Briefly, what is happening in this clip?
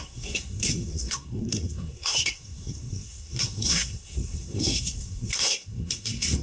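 Steel ladle scraping and clanking against an iron kadai as shredded cabbage and vegetables are tossed and stir-fried, with irregular sharp clinks over a steady low rumble.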